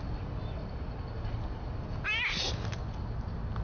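A cat meowing once, loudly, about two seconds in, the call lasting about half a second.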